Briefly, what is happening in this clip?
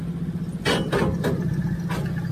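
Garden tractor engine running under load as it drags a weight-transfer pulling sled, the sled's metal frame rattling along.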